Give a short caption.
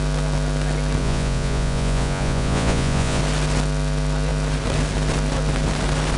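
Steady electrical mains hum, a low buzz with several evenly spaced tones, over constant hiss.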